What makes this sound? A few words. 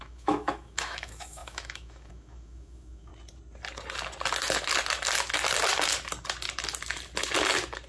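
foil packet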